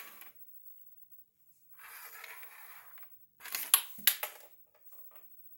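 Plastic mini football helmet sliding across a wooden tabletop, then several sharp clacks as it knocks into other plastic mini helmets, with a few lighter ticks after.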